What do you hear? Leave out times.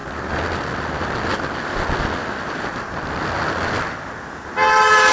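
Wind rushing over a helmet camera's microphone with traffic around.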